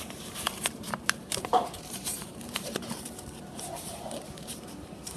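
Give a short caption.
Yellow origami paper crinkling and crackling in the hands as it is folded and creased.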